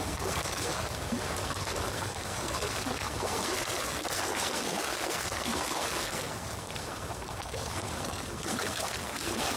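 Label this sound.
running water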